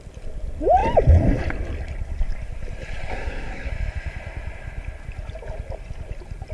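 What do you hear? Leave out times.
Underwater sound of a GoPro in its housing: a steady low rumble with gurgling water moving past the camera.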